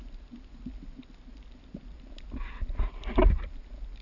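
Underwater sound from a GoPro in its housing on a reef: a steady low rumble with faint scattered ticks, the ticking of reef life. From about two and a half seconds in, a louder rush of moving water and camera-mount handling noise builds, loudest about half a second before the end.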